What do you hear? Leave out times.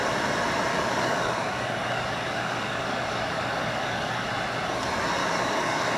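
Electric heat gun blowing steadily while it shrinks the heat-shrink sleeve of a female blade connector onto a wire.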